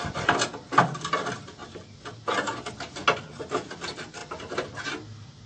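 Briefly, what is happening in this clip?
Scattered clinks and knocks of sheet steel being handled.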